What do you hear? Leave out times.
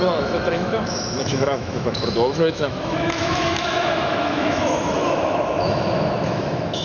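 Men's voices calling out across a large indoor sports hall, with the futsal ball thudding now and then as it is kicked. The whole sound is echoing.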